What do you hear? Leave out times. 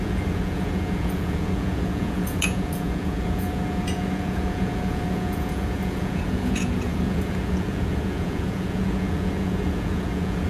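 Occasional light clinks and taps of utensils and crackers against a ceramic plate and a steel bowl during plating, about six in all, over a steady mechanical hum of kitchen machinery.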